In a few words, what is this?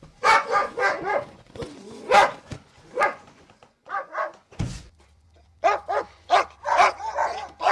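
dog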